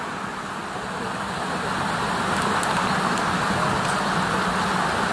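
Steady outdoor background noise: an even rumbling hiss with a faint low hum, like distant traffic or machinery, and a couple of faint ticks.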